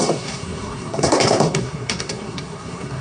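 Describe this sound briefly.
Metal ladle scraping and clinking against a wok while stirring winter melon and chicken in simmering broth, over a steady sizzle.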